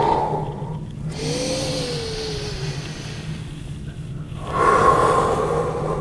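A man breathing deeply and audibly through cat-cow spine stretches: a long breath out at the start, a quieter breath in, then another long breath out about four and a half seconds in.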